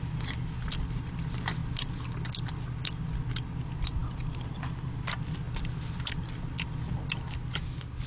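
A person chewing fried dumplings close to a microphone: irregular crisp crunches and mouth clicks over a steady low hum.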